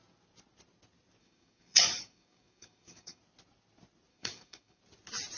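Cats' paws and claws tapping and scuffing on a tiled floor around plastic feeders: scattered light clicks, a sharp knock about one and a half seconds in, and a run of scuffling near the end.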